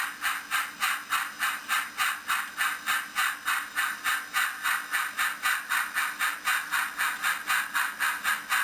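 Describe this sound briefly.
Sound-equipped H0n3 model of a D&RGW K-27 steam locomotive, No. 462, with its sound system playing steam effects.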